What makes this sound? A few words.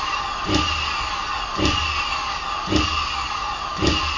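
electric motor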